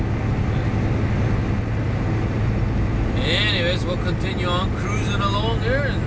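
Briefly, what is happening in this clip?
Inside the cab of a Volvo 780 semi truck at highway speed: the Cummins ISX diesel engine's steady low drone together with road noise.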